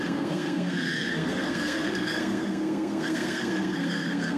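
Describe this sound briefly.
Cobra-style roadster doing donuts on a wooden floor: the engine runs at high revs while the rear tyres squeal on the wood.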